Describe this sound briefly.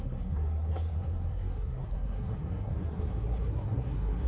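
Wright Eclipse Gemini double-decker bus heard from inside, its diesel engine pulling hard as the bus moves off and gathers speed.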